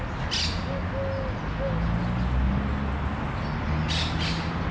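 Birds giving short harsh squawks, once about half a second in and twice in quick succession near the end, with a few soft low cooing notes between them, over a steady low rumble of city traffic.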